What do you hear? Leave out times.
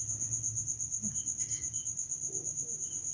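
A cricket chirping steadily.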